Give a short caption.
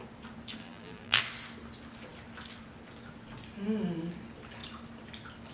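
Close-miked eating of a seafood boil: wet clicks and smacks as fingers peel shellfish shells and lips smack.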